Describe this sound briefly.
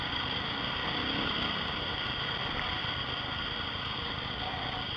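Dual-sport motorcycle engine running steadily while riding a dirt road, mixed with wind and road rumble, as picked up by a helmet-mounted camera.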